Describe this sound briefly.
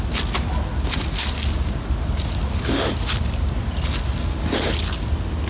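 Footsteps crunching through dry fallen leaves and twigs: irregular crackles and snaps.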